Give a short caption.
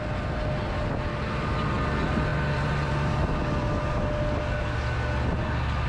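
New Holland T7.315 tractor's six-cylinder diesel engine running steadily while working a seven-furrow reversible plough.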